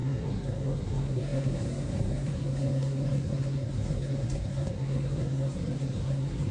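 Airliner cabin noise during the climb just after takeoff: the engines make a steady, loud drone with a deep hum and a thin constant higher tone over a rush of air.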